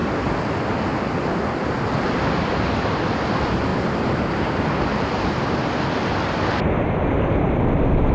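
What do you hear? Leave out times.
Whitewater rapids rushing around a canoe, heard close from a bow-mounted camera.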